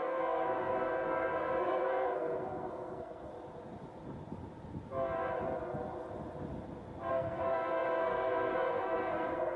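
Union Pacific diesel locomotive's air horn blowing a chord for a grade crossing: a long blast, a shorter one about five seconds in, and another long one from about seven seconds in, over the low rumble of the approaching train.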